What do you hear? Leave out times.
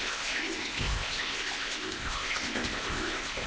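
Soft knocks and scuffs of someone climbing a wooden mine ladder.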